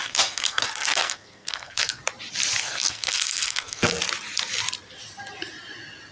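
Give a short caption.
Plastic photo-album sleeves crinkling as the pages are handled and turned, in three rustling spells with a few sharp clicks between them.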